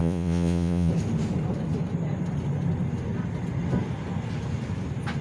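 City bus engine running as the bus drives, a steady low drone heard from inside the cabin. Near the end comes a loud hiss of compressed air from the bus's air system, lasting under a second.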